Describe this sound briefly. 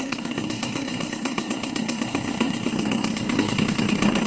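Converted Weedeater Featherlite 25cc two-stroke engine spinning a large model-aircraft propeller. It is hand-started: two short sputters.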